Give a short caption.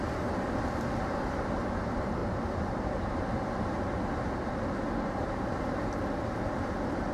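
Rough ocean surf stirred up by a storm out at sea, waves breaking and washing ashore in a loud, steady wash without pause.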